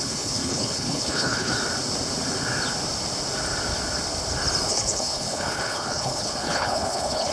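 Outdoor summer ambience: a steady high-pitched insect drone, with a short mid-pitched sound repeating about once a second. Under it are the faint, muffled hoofbeats of a horse moving at a slow gait on arena sand.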